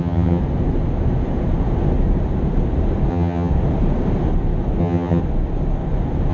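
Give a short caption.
Heavy construction machinery's engine running steadily, a loud, low-pitched drone with no clear revving or impacts.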